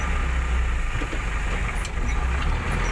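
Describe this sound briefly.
Terex TLB 740S backhoe loader's diesel engine running under load, loud and close inside the cab.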